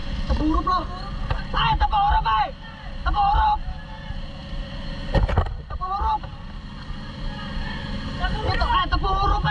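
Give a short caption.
A motor running steadily, a low drone with a steady hum over it.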